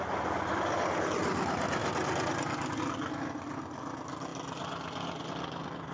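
Drag cars' engines idling during warm-up, swelling louder about half a second in and then easing back. A short sharper sound comes near the end.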